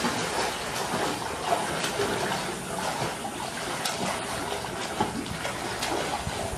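Swimming-pool water splashing and trickling as a swimmer moves through it, under a steady rush of gusty wind ahead of a dust storm.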